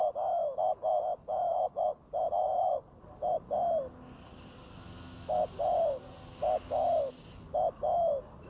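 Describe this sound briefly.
Spotted doves cooing.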